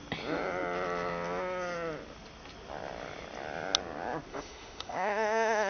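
Two-week-old Alapaha Blue Blood Bulldog puppy whining: two long, wavering cries, the first near the start and the second about five seconds in.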